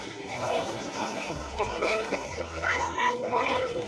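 Outdoor chatter of voices, children among them, with one voice holding a long high call from about two and a half seconds in until near the end.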